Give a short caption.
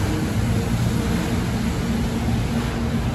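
Steady hiss of the Bellagio fountain's water jets spraying, over a low hum of traffic.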